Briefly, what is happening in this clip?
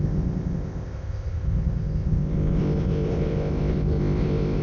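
Motorcycle engine running under way, its revs rising and falling.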